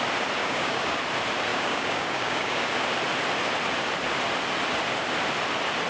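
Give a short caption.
Heavy rain falling steadily: a dense, even hiss with no let-up.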